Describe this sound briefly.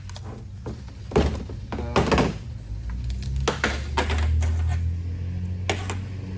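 Metal transmission parts, the clutch drums and gear sets of a 6L90E automatic transmission, knocking and clinking as they are handled and set down on a metal workbench: a dozen or so sharp knocks at irregular intervals. A steady low hum runs underneath.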